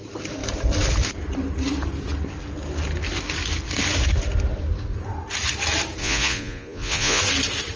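Leafy weeds and groundcover stems being pulled and torn up by hand, giving short bursts of rustling and crackling several times.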